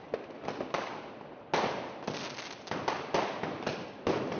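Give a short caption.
New Year's fireworks and firecrackers going off all around.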